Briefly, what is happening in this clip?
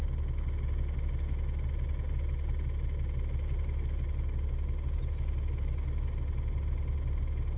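An engine idling: a constant low rumble with a steady hum above it.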